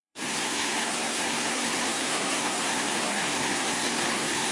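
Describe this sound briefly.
Shifen Waterfall, a wide curtain waterfall about 40 m across with a 20 m drop, pouring into its plunge pool.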